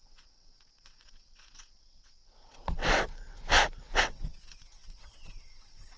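Steady high-pitched insect drone, with faint scattered ticks. About halfway through come three short, loud, rushing noises, a fraction of a second apart.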